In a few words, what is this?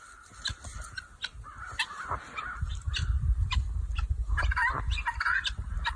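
guinea fowl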